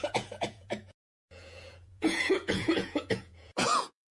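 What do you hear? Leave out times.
A person coughing and clearing their throat over and over.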